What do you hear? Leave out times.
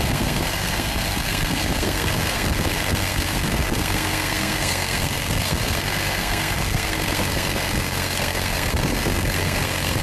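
Hitachi 30Z mini excavator's diesel engine running steadily while the machine works its hydraulic arm and bucket.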